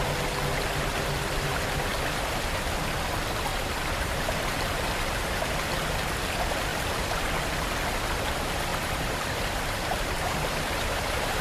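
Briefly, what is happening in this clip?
Steady rain noise, an even unbroken hiss.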